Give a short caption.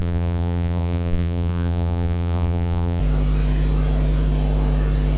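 Steady electrical mains hum with a low, even hiss.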